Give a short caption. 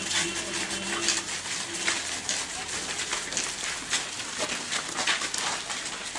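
Pigeon cooing.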